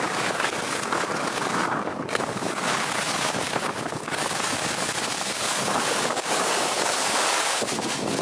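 Skis scraping and hissing over icy groomed snow while skiing downhill, with wind rushing over the microphone. The high hiss drops away briefly twice, about two and four seconds in.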